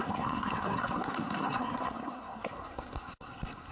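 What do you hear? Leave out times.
Scuba regulator exhaust heard underwater.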